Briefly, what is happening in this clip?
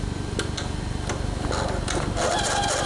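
Open Sanyo VHR 2250 VCR's tape mechanism running with a cassette loaded: a few scattered clicks.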